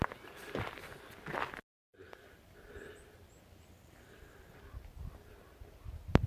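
Footsteps crunching on a gravel hiking path for about two seconds, then a sudden dropout. After it comes faint low rumbling with one sharp click near the end.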